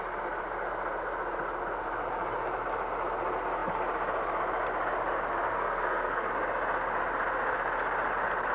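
New Zealand Railways steam locomotive J1211 and its train running past at a distance, heard as a steady rushing sound that grows slowly louder.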